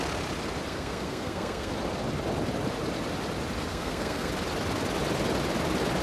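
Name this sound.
aircraft engine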